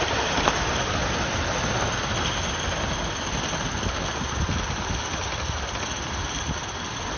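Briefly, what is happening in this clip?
Accucraft Dolgoch 16mm-scale live-steam locomotive running steadily along the track, its steam exhaust chuffing and its wheels clicking on the rails.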